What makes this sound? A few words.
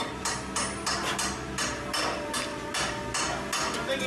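metal tapping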